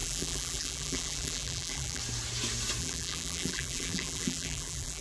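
Onions sizzling in butter in an Instant Pot's stainless steel inner pot on sauté, with a spatula stirring them and scraping the pot in irregular light taps.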